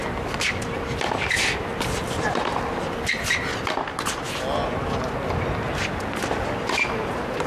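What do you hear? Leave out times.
Tennis balls struck by racket strings and bouncing on a hard court.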